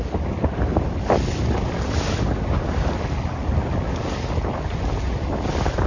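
Wind buffeting the microphone in a steady low rumble, over choppy water slapping and splashing, with a few sharp splashes.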